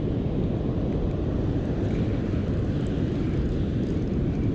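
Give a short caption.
Ocean surf breaking on a sandy beach, heard as a loud, steady, low rumbling noise.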